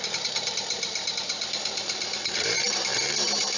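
Small minibike engine idling with a fast, even putter. It is blipped about two and a half seconds in, rising in pitch and getting louder for under a second before settling back to idle.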